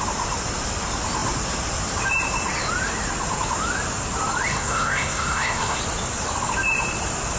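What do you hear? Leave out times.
Masked laughingthrush calling.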